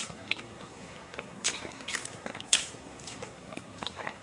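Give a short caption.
Close-miked eating sounds of masala-fried hard-boiled eggs being bitten and chewed: soft wet chewing dotted with sharp mouth clicks and smacks.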